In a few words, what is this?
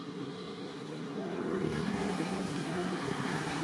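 vehicle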